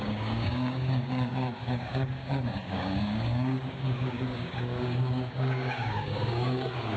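Diesel truck tractor doing a burnout: the engine held at steady high revs with a continuous low drone while the rear tyres spin and skid on the tarmac.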